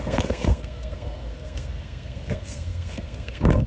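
Handling noise on a phone's microphone: rustling and rubbing over a low rumble, with scattered knocks and two louder knocks a little before the end.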